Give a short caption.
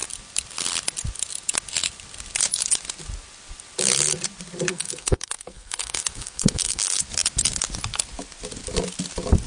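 Chisels working dovetail joints in wood.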